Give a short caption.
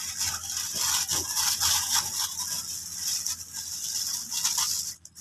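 Thin plastic bag crinkling and rustling as fish are pushed into it.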